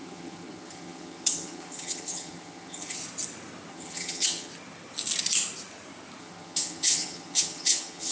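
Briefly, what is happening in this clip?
Kitchen scissors snipping through green onion kimchi, a scattered series of short, sharp cuts.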